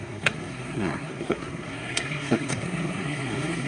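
Plastic and metal parts of a sewing-machine foot pedal clicking and knocking as its cover is pressed onto the base, about six sharp clicks. Under them runs a steady low mechanical hum.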